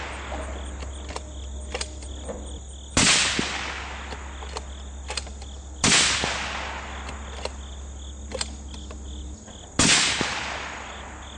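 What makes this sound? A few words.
rifle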